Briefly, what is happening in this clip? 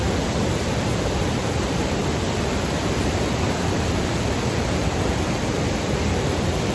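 Steady, loud rush of a large waterfall, white water pouring and churning over rock close at hand, unbroken throughout.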